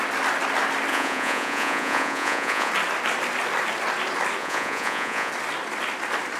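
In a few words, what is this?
applause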